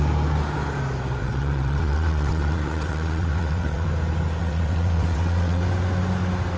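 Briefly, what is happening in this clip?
Caterpillar D6R XL bulldozer's diesel engine running hard while pushing soil and brush.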